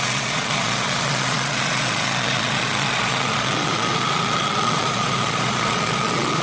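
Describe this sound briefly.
Portable generator's Honda GX single-cylinder four-stroke engine running steadily at constant speed, with a steady high whine above the engine note.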